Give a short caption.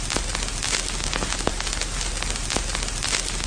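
Crackle and static like a record's surface noise: irregular clicks and pops over a steady hiss and a faint low hum.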